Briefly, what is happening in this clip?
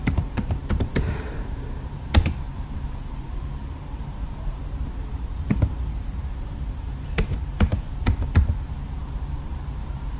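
Typing on a computer keyboard.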